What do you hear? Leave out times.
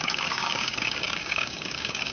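Water splashing and trickling as steel bowls and leafy greens are rinsed in a concrete basin under an outdoor tap, with small knocks of the bowls.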